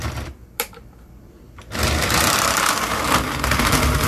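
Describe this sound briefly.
Playart HO-scale Santa Fe F7 diesel model locomotive running on its track, its small motor and gears giving a steady mechanical whir and rattle.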